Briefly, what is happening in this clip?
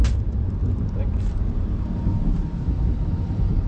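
Steady low rumble inside a sleeper train carriage.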